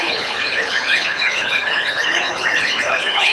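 Caged songbirds, among them white-rumped shamas, singing all at once in a dense, unbroken chorus of overlapping whistles, trills and chirps.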